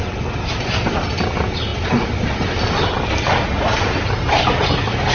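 Puppies' claws clicking and scrabbling irregularly on a bare concrete floor as they tug and wrestle over a toy.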